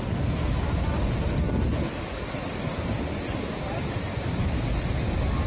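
Steady roar of the water plunging over Niagara Falls, with wind rumbling on the microphone and a stronger gust about one and a half seconds in.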